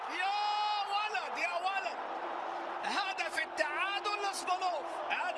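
A man's voice, the match commentary, over a steady stadium crowd noise.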